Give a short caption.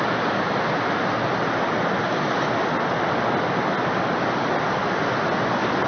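Steady rushing of floodwater pouring through the open spillway gates of a concrete river dam and churning in the river below. The dam is releasing high flood flow after days of heavy rain.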